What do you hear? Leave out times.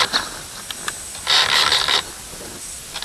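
Spells of short scraping and rustling bursts close to the microphone.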